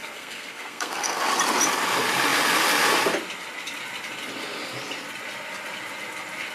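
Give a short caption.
Model railway trains running on the track: a steady whir of small wheels and electric motors.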